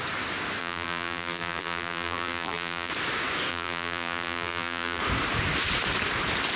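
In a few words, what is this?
footsteps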